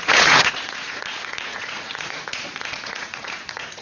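Audience applauding. The clapping is loud at first, then turns into a thinner patter that slowly fades out.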